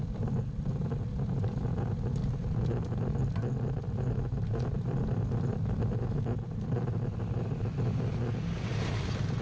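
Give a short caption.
Steady low rumble of tyre, road and wind noise picked up by a camera mounted on a road bike climbing a paved road.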